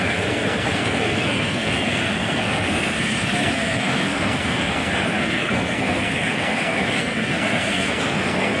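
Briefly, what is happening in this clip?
Diesel-hauled express passenger train running through at speed: its coaches pass loudly and steadily along the rails.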